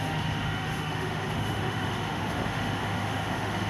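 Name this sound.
truck engine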